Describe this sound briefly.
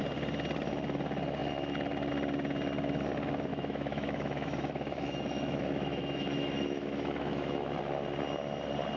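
PZL W-3A Sokol helicopter hovering overhead, its twin turboshaft engines and rotor running in a loud, steady drone with a thin high turbine whine above it.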